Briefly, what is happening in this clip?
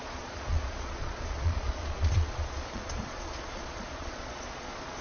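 Steady background hiss.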